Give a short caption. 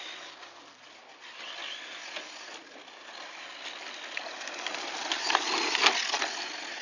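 1:10 Himoto short course RC truck driving on gravel: a motor whine that rises and falls with the throttle over the noise of tyres on loose stones.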